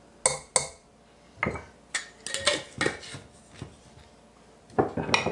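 Metal measuring cup clinking and tapping against a stainless steel mixer bowl and a glass jar while powdered sugar is scooped and tipped in: a string of sharp clinks in short clusters, with a few more near the end as the jar is handled.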